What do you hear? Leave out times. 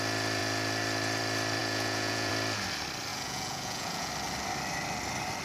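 Honda GX25 four-stroke engine on a Husqvarna T300RH cultivator running at high speed.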